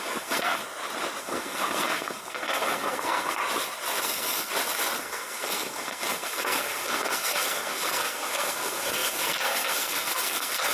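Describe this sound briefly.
Gear being rummaged out of a backpack: scattered rustling with several sharp knocks and clicks.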